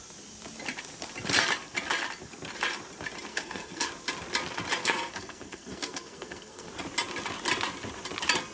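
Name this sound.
scrap metal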